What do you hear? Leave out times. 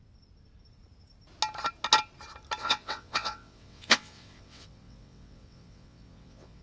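A quick run of bright metallic clinks with a ringing tone, ending in one sharp click, as a military-style canteen and its chained cap are handled and opened. A steady high insect chirr runs underneath.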